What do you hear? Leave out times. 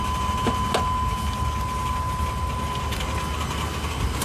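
A Chevrolet Astro's V6 engine idling.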